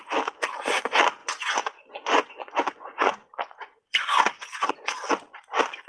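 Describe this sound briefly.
Close-miked crunching of a powder-coated block of ice being bitten and chewed.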